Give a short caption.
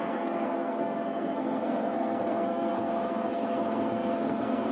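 Three-rail O gauge model freight train rolling past on the track: a steady hum of wheels and running gear with many light clicks of wheels over the rail joints.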